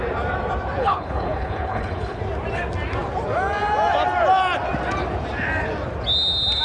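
Men shouting and calling out during a flag football play inside an air-supported sports dome, over a steady low hum. A single whistle blast of under a second sounds near the end.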